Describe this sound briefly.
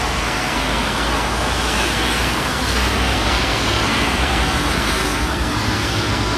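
Street traffic: vehicles passing with steady road noise and a low engine rumble.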